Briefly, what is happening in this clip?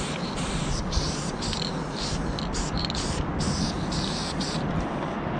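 Aerosol spray-paint can hissing in short repeated bursts as lines are sprayed onto the truck's painted metal side.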